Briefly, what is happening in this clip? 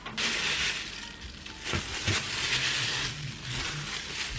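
Kitchen handling sounds while making kimbap.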